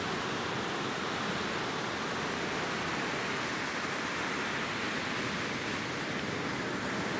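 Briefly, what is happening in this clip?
Ocean surf breaking near the shore: a steady, unbroken rushing noise with only slow, gentle swells in loudness.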